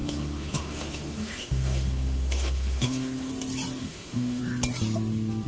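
Pieces of ou (elephant apple) in masala sizzling as they fry in a metal kadai, stirred with a spatula that scrapes and clicks sharply against the pan every second or so.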